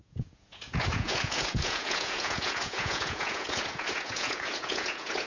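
Audience applauding: a crowd of people clapping, starting about half a second in after a brief quiet.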